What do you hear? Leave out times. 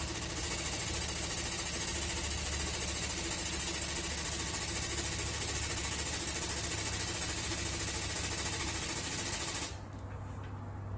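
Air-over-hydraulic truck jack's air pump chattering as it lifts the semi truck.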